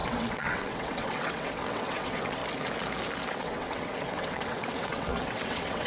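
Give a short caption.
Beef and vegetable stew simmering in a stone-coated wok, with a steady bubbling and sizzling, while a wooden spatula stirs it. A few sharp knocks of the spatula against the pan.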